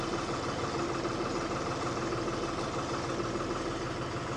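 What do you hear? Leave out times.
Diesel engine of a 1975 Ford 550 backhoe running steadily.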